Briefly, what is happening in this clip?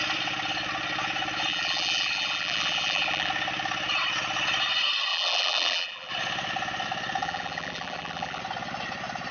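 Engine-driven homemade circular sawmill running, its blade ripping durian logs into boards.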